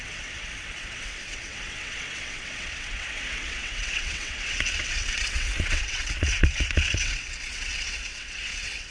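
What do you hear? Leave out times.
Skis sliding and carving on groomed snow: a scraping hiss that swells and fades with each turn.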